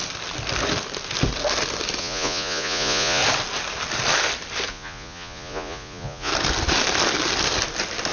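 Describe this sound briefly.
Clear plastic bag and thin foam packing wrap crinkling and rustling in irregular bursts as hands pull them off.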